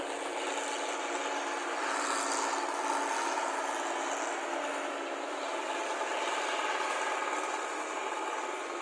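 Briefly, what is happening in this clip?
New Holland combine harvester running steadily while it cuts and threshes rice, a continuous mechanical drone of engine and threshing machinery.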